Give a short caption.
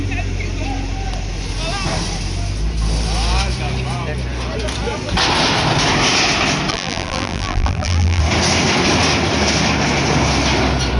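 Wheel loader's diesel engine running steadily as its bucket knocks down a makeshift shed.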